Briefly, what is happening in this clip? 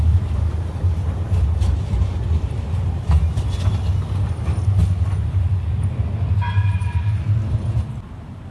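Bombardier Flexity Outlook tram running along street track.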